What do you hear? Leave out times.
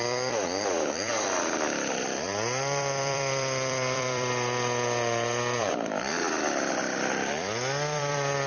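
Homelite XL two-stroke chainsaw cutting through a log at full throttle, its pitch sagging as the chain bites and climbing back again several times.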